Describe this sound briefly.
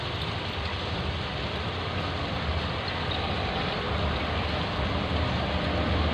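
Steady background noise: an even hiss with a low rumble underneath, with no clear single event.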